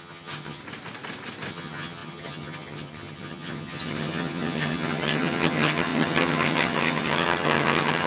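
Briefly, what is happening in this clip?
Small narrow-gauge diesel locomotive engine starting up and running with a rapid, even chugging.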